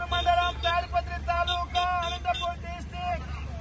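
A man's voice talking with breaks between phrases, over a steady low rumble of street traffic.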